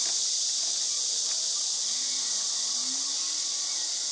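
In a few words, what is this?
hiss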